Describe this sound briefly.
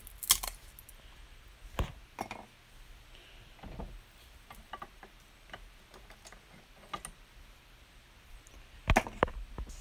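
Scattered metallic clicks and clinks with a few sharp knocks, from tools and a bench vise being handled.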